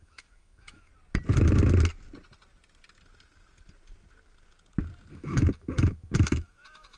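Close knocks and rubbing right at a body-worn camera's microphone: one sharp knock about a second in, followed by a short rumbling rub, then three or four more short knocks between four and a half and six and a half seconds in, each about half a second apart.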